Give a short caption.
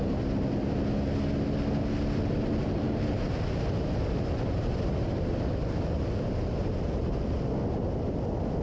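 Husqvarna supermoto ridden at speed, its engine note under heavy wind rumble on a helmet-mounted microphone.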